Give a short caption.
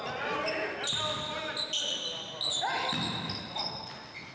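Indoor basketball game: players' voices calling out over the thud of the ball bouncing on the hardwood gym floor.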